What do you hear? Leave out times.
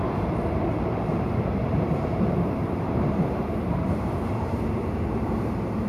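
MTR Tung Chung Line A-train running, heard from inside the car: a steady rumble of wheels and running gear on the track.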